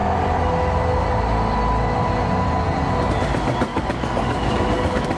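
Jet noise of a bomber formation (a B-1B Lancer, a B-2 Spirit and a B-52H Stratofortress) passing low overhead. It is a loud, steady rumble with a few held tones in it, turning uneven and fluttering in the last two seconds.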